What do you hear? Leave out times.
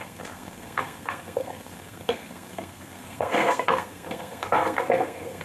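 Eating sounds: a metal spoon clicking and scraping against a small plastic bowl in scattered, irregular taps.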